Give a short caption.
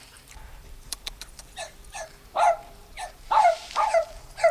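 A dog barking.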